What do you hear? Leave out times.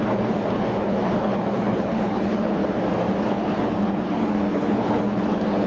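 Loud, steady drone of a cruise ship's engine-room machinery: a constant low hum under an even hiss.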